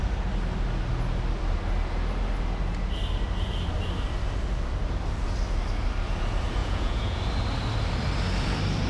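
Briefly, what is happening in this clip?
Steady vehicle engine and traffic rumble.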